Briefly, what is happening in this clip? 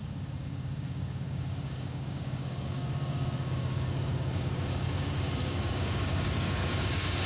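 Union Pacific diesel freight locomotives, an EMD SD70ACe leading a GE AC44CW, approaching and passing while they work hard hauling a loaded rock train.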